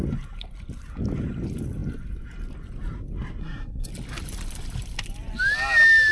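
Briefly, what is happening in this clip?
Wind buffeting the camera microphone on an open boat deck, an uneven low rumble that gusts and drops away, with scattered light clicks and knocks.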